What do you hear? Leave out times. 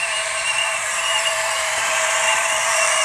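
Remote-control toy excavator's small electric motors whirring steadily as it runs.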